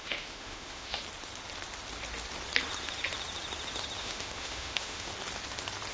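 Steady rain-like hiss that fades in at the start, with scattered sharp clicks and crackles, and a brief buzzing high tone about two and a half seconds in.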